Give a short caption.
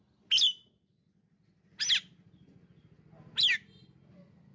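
Javan myna calling.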